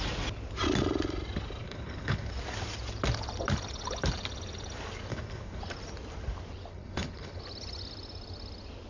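Hatchet chopping into wood on the ground: a string of sharp, single strikes at uneven intervals, the loudest about half a second in and a cluster a few seconds later.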